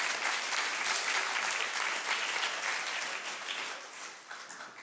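Audience applauding, the clapping dying down near the end.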